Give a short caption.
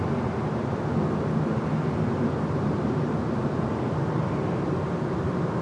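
City park ambience dominated by a steady low rumble of traffic.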